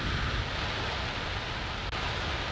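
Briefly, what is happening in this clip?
A steady hiss with a low rumble under it, slowly growing louder, and a faint steady high tone running through it.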